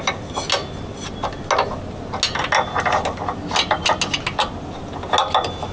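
Irregular metallic clicks and taps of a socket wrench extension knocking against the rear suspension parts as it is worked between the sway bar and differential.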